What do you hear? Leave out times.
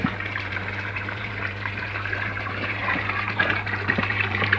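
Water from a small garden-pond waterfall splashing steadily into the pond, with a low steady hum underneath.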